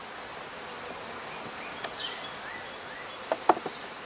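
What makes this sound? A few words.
insect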